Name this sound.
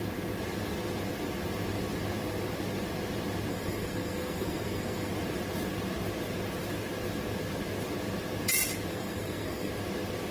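stove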